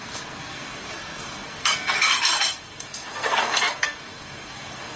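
Two short clattering scrapes of metal kitchen utensils, about a second apart, over a steady low hum.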